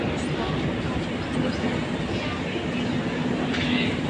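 Metro escalator running while being ridden downward: a steady mechanical rumble with a low hum underneath.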